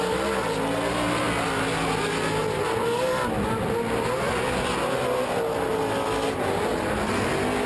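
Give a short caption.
Several Pro2 short-course off-road race trucks with V8 engines running hard round a dirt track, their engine notes overlapping and rising and falling as they accelerate and back off.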